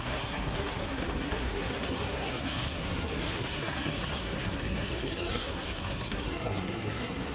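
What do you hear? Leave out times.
Freight train of tank wagons rolling past on the rails, a steady noise of wheels on track.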